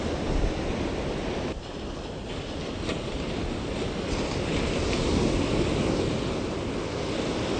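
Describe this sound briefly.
Ocean surf: broken waves and foaming whitewater washing in and out around the shallows.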